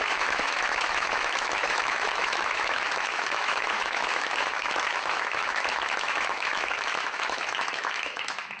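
Audience applauding, a dense, steady clapping that dies away near the end with one last clap.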